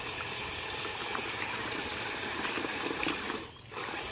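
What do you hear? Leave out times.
Steady trickling and churning of water stirred by the spinning wheels of a small homemade radio-controlled amphibious car as it paddles across a lake.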